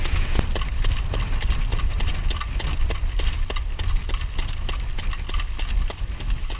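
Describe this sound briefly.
Harness horse's hooves clip-clopping in quick succession on pavement as it pulls a jog cart, over a steady low rumble.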